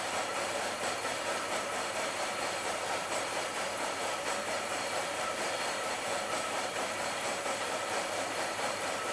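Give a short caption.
Milling machine face-milling a metal workpiece held in a vise: steady cutting and drive noise with a constant whine.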